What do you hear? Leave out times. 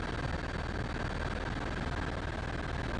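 Steady engine and rotor noise of a helicopter in flight, heard inside the cabin: a constant loud rumble with faint steady whining tones above it.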